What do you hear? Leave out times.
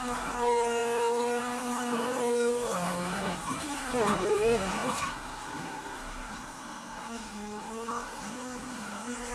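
Bauer router spindle on a CNC machine cutting into a wooden board, a steady high motor whine.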